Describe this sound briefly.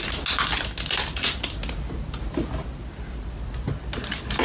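Plastic packaging film on a drone's remote controller being picked at by fingers, crinkling and clicking in short, irregular crackles.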